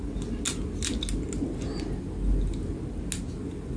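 Small plastic transforming figure being handled: its joints and parts click as they are moved and snapped into place, several sharp clicks under a second in and one more a little past three seconds, over a faint low hum.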